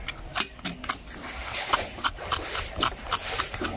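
A steel knife blade scraping the soot-blackened copper braid of a lightning-damaged coaxial cable, a run of short, irregular rasping scrapes a few times a second, baring clean copper under the burn.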